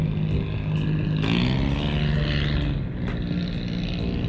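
Steady engine drone with a deep, pitched hum that shifts in pitch briefly about one and a half seconds in.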